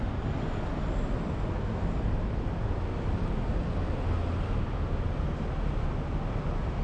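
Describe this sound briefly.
Steady rumble of road traffic on a busy multi-lane city street, cars passing below, with a few short high-pitched tones.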